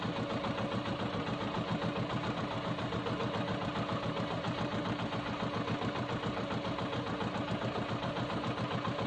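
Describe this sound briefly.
Small outrigger fishing boat's engine running steadily with a fast, even chugging.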